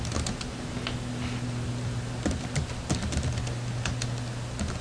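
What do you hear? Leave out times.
Computer keyboard being typed on, irregular clusters of key clicks with short pauses between, over a low steady hum.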